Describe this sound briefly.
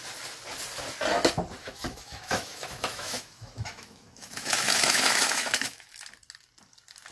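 Plastic packaging crinkling and rustling as it is handled, in several bursts with short pauses between them.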